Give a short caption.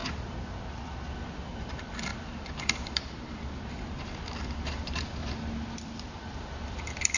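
Clutch springs and bolts clinking and clicking as they are handled and set into a dirt bike's clutch pressure plate: many sharp metallic clinks at irregular intervals, some in quick clusters.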